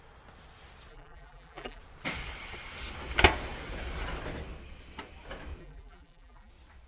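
811-series train's passenger sliding doors closing: a hiss starting about two seconds in, then a single sharp thud as the doors shut, with a few lighter knocks around it.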